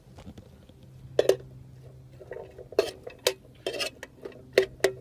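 A metal spoon stirring diced vegetables in an aluminium mess-kit pan, scraping and clinking against the metal: one sharp clink about one and a half seconds in, then a quick run of clinks a little after halfway through.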